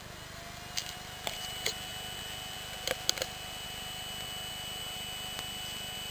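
Slot 1 motherboard PC powering up: a steady electrical whine settles in about half a second in and a higher steady tone joins it, over a constant low hum. A few sharp clicks come in the first few seconds.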